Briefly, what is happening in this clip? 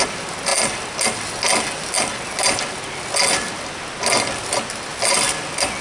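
Mechanical ratchet-like clicking from the zipline test rig.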